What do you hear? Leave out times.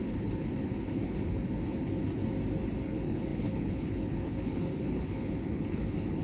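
Jet airliner cabin noise heard from a window seat while descending: a loud, steady rumble of engines and airflow with a faint steady hum tone over it.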